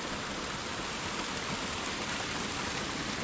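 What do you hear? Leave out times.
Steady rush of running water, an even noise with no breaks.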